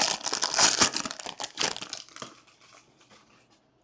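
Foil wrapper of a 2023 Bowman Jumbo baseball card pack crinkling as it is torn open and pulled off the stack of cards. The crinkling is loud for about two and a half seconds, then dies away.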